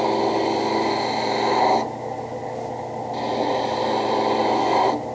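Leather holster edge being sanded on a sanding drum spinning in a drill press: two passes of about two seconds each with a short break between, over the steady hum of the drill press motor.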